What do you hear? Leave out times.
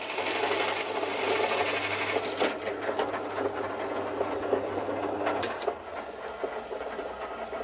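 Drill press boring into a wooden template with a Forstner bit.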